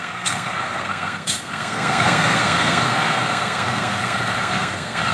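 Diesel engine of an Ashok Leyland borewell drilling rig truck running, with two short hisses of released air about half a second and one and a half seconds in. About two seconds in the engine grows louder and holds, easing back near the end.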